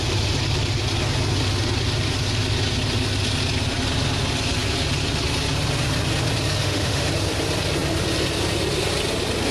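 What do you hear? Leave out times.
Covered hopper cars of a grain train rolling past with a steady rumble over the rails. Underneath runs the low hum of the approaching distributed-power diesel locomotive, growing louder.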